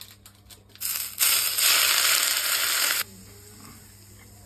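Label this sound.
oil sizzling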